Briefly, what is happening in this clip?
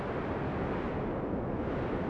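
Strong storm wind buffeting a phone microphone: a loud, steady rumbling noise with no break.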